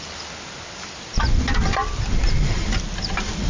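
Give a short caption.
Aluminium drink cans clicking and knocking against stones as they are wedged into the lake's edge.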